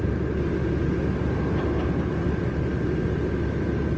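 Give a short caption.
Electric blower fans of air-filled yard inflatables running: a steady whir with a thin, constant high whine above it.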